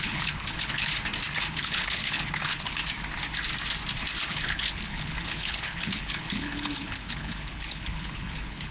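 Small hailstones mixed with rain pelting wooden deck boards: a dense crackle of many sharp ticks over a rain hiss that thins out toward the end.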